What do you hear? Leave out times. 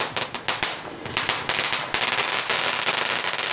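Black Cat Bellagio Fountain, a ground firework fountain, spraying sparks with a steady hiss and dense, rapid crackling. The crackle dips briefly a few times.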